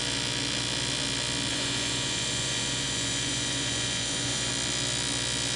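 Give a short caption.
AC TIG welding arc on an aluminium bicycle frame, laying a bead with filler rod.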